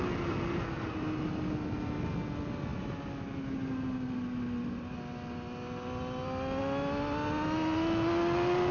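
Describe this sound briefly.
BMW S1000RR inline-four race engine heard onboard at speed.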